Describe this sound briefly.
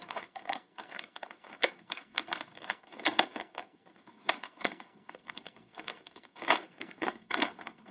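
Eye pencils, mascara tubes and other makeup clicking and rattling against each other and the sides of a plastic storage drawer as a hand rummages through them: an irregular run of light clicks and knocks.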